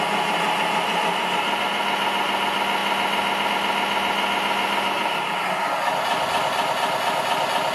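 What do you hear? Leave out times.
Radio-controlled heavy-haul truck running steadily with an engine-like idling sound as it slowly tows a lowboy trailer loaded with a model excavator.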